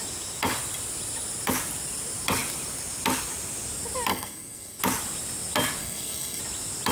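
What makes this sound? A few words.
chopping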